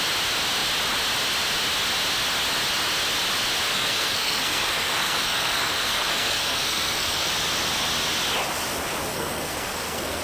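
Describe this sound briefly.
Airstream rushing over a camera mounted on the tail of a Van's RV-8 in flight: a loud, steady hiss.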